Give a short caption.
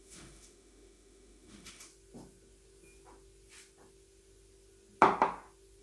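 Kitchenware handled on a counter.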